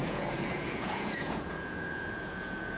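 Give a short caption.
Steady low running rumble inside a moving Class 165 diesel multiple unit.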